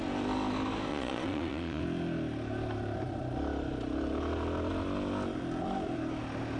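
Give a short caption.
2019 Yamaha XT250's air-cooled single-cylinder four-stroke engine running as the bike is ridden along a dirt trail, its revs rising and falling with the throttle.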